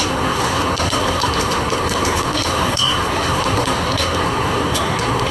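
Close-miked eating with chopsticks: quiet chewing of steamed fish broken by scattered sharp clicks, and one brief ringing clink of chopsticks against the dish about three seconds in.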